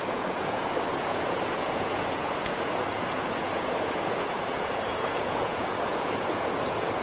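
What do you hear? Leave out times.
Mountain stream flowing.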